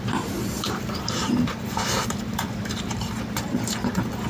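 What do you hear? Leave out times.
Close-miked mukbang eating of chicken biryani by hand: chewing and mouth smacks, with scattered small clicks as fingers gather the rice, over a steady low hum.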